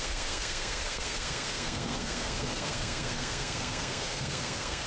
The first spring Dejvice storm
The spring storm in Dejvice, recorded in the Cafe Kabinet.
Kabinet is beautiful cafe in quit place in the heart of Dejvice. It is even calmer thanks to construction works in the street. So cars can drive through from one side. During the conversation about events in Institut of Intermedia in ČVUT, which is pretty close from there, the storm came very quickly with strong rain.
26 May, ~09:00